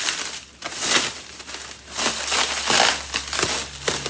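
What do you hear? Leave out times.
Clear plastic packing wrap crinkling and rustling in uneven bursts as it is cut open and pulled apart by hand.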